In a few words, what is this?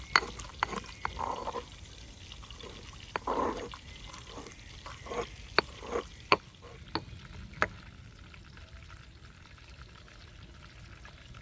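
food preparation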